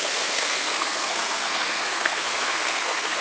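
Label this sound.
stream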